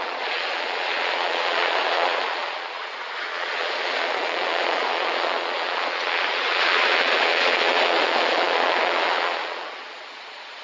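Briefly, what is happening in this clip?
Waves washing in on a sandy shore, the surge swelling and ebbing in slow, uneven waves of sound.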